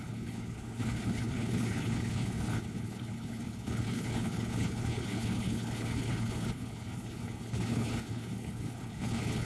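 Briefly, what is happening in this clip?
John Deere 9860 STS combine's six-cylinder diesel engine running steadily under load while harvesting soybeans, a constant low hum.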